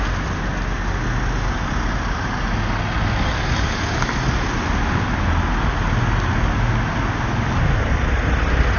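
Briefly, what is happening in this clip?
Road traffic: cars driving past close by, a steady rumble of engines and tyres on the street.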